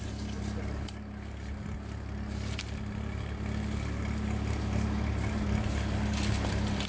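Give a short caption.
Dry, drought-withered sugar cane leaves and stalks crackling and rustling as a man pushes into them and handles them.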